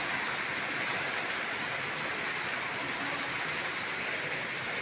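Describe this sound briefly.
Heavy rain pouring down steadily, a dense, even hiss of rain on the ground and surfaces outside.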